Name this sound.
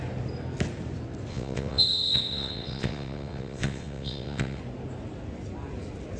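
volleyball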